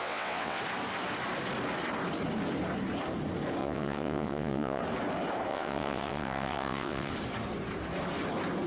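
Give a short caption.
Chengdu J-10 fighter jets passing low in a display pass: a loud, steady rush of jet engine noise.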